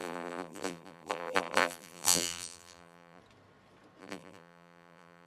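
Photocopier's steady running noise cuts off, followed by a quick string of clattering knocks that ends in a loud breaking crash, then a single click a couple of seconds later.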